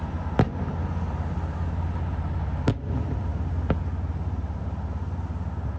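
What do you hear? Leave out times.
Aerial firework shells bursting in a display.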